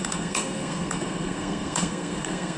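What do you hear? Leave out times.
A table knife cutting through set jelly in a plastic container, its blade clicking and tapping against the container's bottom.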